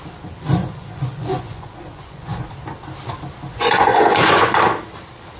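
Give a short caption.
Rope-rescue hardware, a metal pulley and carabiner, clicking and clattering as it is handled and rigged onto the rope. A few soft clicks come first.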